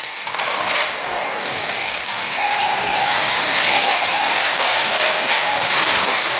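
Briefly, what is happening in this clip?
Many airsoft guns firing in rapid bursts.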